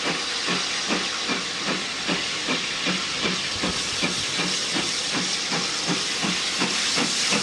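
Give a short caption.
GWR Modified Hall 4-6-0 No. 6989 'Wightwick Hall' steam locomotive pulling away with a train: sharp, even exhaust beats over a steady hiss of steam.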